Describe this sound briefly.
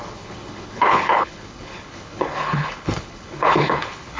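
Stainless-steel santoku knife cutting through salt-cured pork and striking a wooden cutting board.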